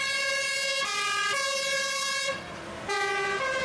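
Two-tone siren of a Mercedes-Benz fire engine on an emergency call. It alternates between a short lower tone and a longer higher tone, and breaks off briefly about two and a half seconds in before starting again.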